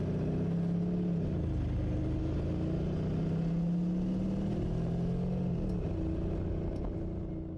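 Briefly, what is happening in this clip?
Mercedes-Benz G350d diesel accelerating through its aftermarket valvetronic catback exhaust.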